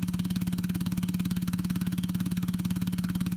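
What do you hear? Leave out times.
Datsun Go Plus's 1.2-litre three-cylinder petrol engine idling steadily, running now that its no-start fault has been fixed.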